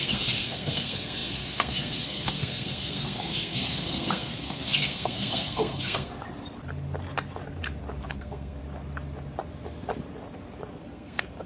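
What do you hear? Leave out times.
A small child eating from a plastic bowl with a wooden spoon: faint chewing and light spoon clicks.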